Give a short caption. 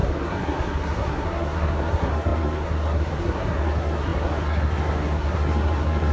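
Diesel locomotive running steadily, a low engine rumble with a constant hum that does not change in pitch.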